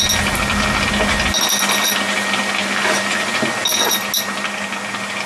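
Stuffed eggplants being set one by one into a large glass jar, making a few light clinks and knocks against the glass around the start, about two seconds in and about four seconds in, with quiet handling in between.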